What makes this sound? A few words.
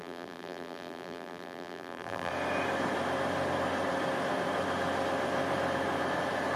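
diesel train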